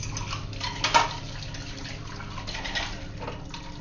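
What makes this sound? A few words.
water tap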